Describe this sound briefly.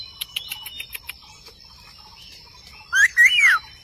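Indian ringneck parakeets: a few faint clicks and thin tones.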